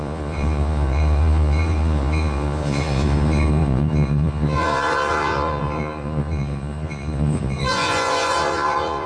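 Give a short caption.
Two IORY diesel locomotives running light with a steady low engine rumble, sounding three horn blasts.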